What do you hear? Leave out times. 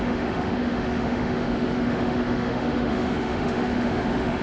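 Steady drone of an underground metro platform's ventilation, with two low humming tones over a hiss.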